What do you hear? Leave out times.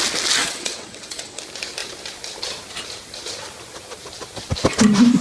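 A small dog moving about on carpet: scattered light taps and scuffs of paws and claws.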